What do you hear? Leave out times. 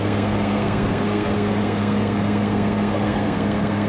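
Aeropro Eurofox light aircraft's engine and propeller droning steadily in level flight, heard from inside the cabin.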